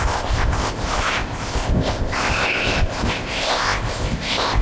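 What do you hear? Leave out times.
Cloth duster being rubbed back and forth over a chalk blackboard, erasing chalk writing in a quick, continuous series of wiping strokes.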